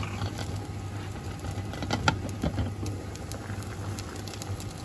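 Water boiling hard in a stainless steel pot with saba bananas in it, a steady bubbling with many small pops, over a steady low hum. One sharper click about two seconds in.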